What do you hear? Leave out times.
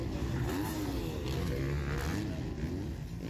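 Several motocross bikes racing on the track, their engines revving up and down in quick swoops as the riders work the throttle through the gears.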